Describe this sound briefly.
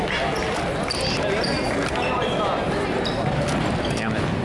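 Basketball game in play in a large gym: the ball bouncing on the hardwood court in short sharp knocks, under a steady mix of crowd and player voices and shouts.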